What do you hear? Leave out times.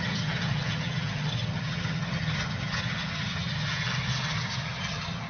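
Tractor diesel engine running steadily under load while pulling a mounted seed drill through the field.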